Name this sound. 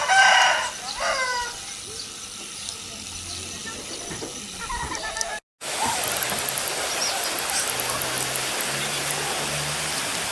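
rooster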